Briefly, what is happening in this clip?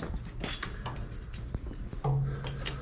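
Hand tools and metal hose clamps being handled while hoses are clamped onto a coolant tank: scattered metallic clinks and clicks.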